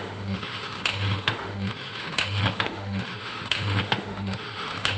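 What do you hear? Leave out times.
Homemade automatic saw-sharpening machine running on a bandsaw blade.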